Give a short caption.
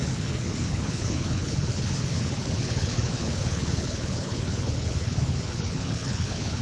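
Steady outdoor background noise: a continuous low rumble with a hiss over it and no distinct events.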